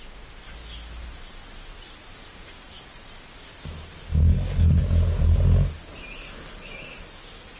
Luttons, UK - podge ... the bull mastiff ... sleeping ... snoring ... again ...
Podge ... the bull mastiff ... sleeping ... snoring ... again ... integral LS 14 mics ... she was seriously distressed ... we thought she might not return from the vets ... she's back with her family and none the worse ... rumble on old girl ... sadly Podge passed away ... 2019/12/28 ... an old and gentle lady ...
Malton, UK, 1 July 2019